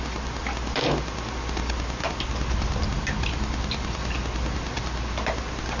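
Light knocks and ticks of plastic measuring beakers and utensils while soap batter is poured into the beakers: one sharp knock about a second in, then scattered faint clicks over a low steady hum.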